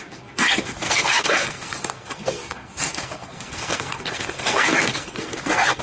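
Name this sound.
fabric rustling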